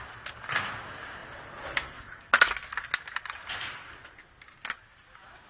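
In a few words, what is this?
skateboard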